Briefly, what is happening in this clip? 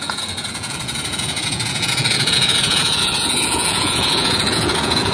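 A 16mm-scale live-steam model of the narrow-gauge locomotive Countess running past close by.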